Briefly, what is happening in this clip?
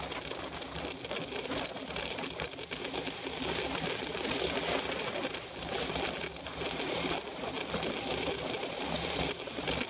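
A small motor running steadily.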